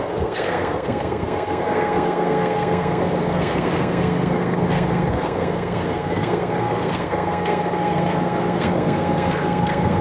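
Engine running steadily at idle, a constant low hum with a steady higher whine over it, cutting in suddenly just after the start; faint knocks now and then.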